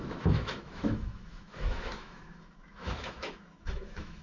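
Cardboard box and packaging being handled and rummaged through: rustling with several short knocks and bumps.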